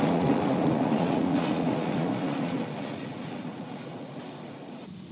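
Electric metro train running through a tunnel, a rumble with a low hum that fades away over about five seconds.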